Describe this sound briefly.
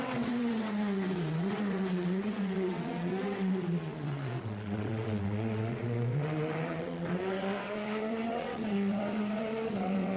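Rally car engines revving up and down through gear changes.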